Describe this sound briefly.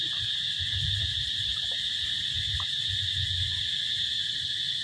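Steady, high-pitched insect drone with a fainter lower tone beneath it, and faint scattered ticks and rustles underneath.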